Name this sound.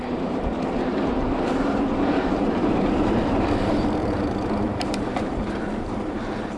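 bicycle ride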